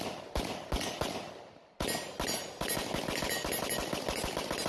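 AK-74 rifle in 5.45x39mm firing, each shot with a ringing echo. Four shots come in the first second or so, then a short pause, then a fast string of about six shots a second.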